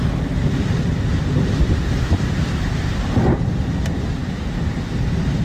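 Storm noise: wind buffeting the microphone with a steady rumble, over rain and vehicles driving through floodwater on a flooded road.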